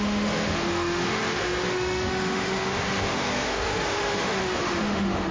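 400-cubic-inch small-block Chevrolet V8 with long-tube headers and a 750 cfm Holley carburetor making a full-throttle dyno pull. Its pitch climbs steadily through the rpm range, then falls away near the end as the run finishes.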